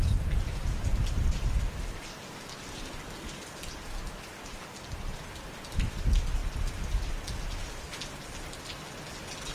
Rúa Cansadoura, Nigrán, Pontevedra, Spain - Elsa storm
heavy rain and thunderstorm by Elsa
22 December 2019, 01:38